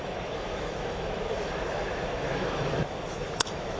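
Steady crowd murmur at a ballpark. About three and a half seconds in comes a single sharp crack of a bat meeting the ball.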